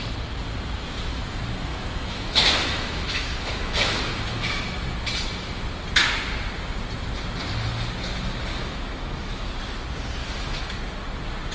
瑠公圳公園, Taipei City - Walking through the park
Walking through the park, Hot weather, Bird calls, Construction noise
Taipei City, Taiwan, 18 June